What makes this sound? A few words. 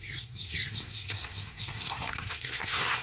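bird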